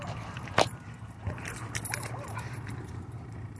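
A dog's metal collar tags jingling and clinking as it plays on the dirt, with a sharp clink a little under a second in and a few faint barks.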